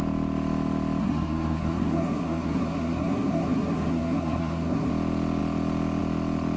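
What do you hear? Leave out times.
Suzuki DF 2.5 four-stroke single-cylinder outboard motor running steadily, pushing an inflatable dinghy along under way.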